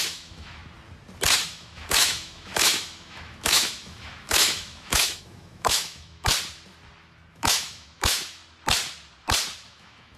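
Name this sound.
rifle gunshot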